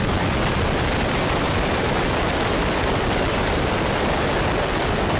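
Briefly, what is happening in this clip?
Open-cockpit biplane in flight: a loud, steady rush of slipstream wind buffeting the microphone, mixed with the engine's running noise.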